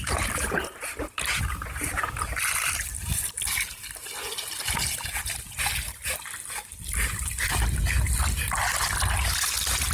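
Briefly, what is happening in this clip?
Water splashing and trickling as a mesh fish net is handled in shallow water, with many small clicks and knocks from the handling.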